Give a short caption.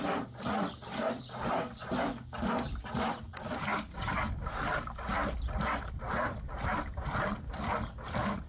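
Milk squirting in streams into a red plastic bucket as a cow is milked by hand, in a quick, steady rhythm of hissing squirts.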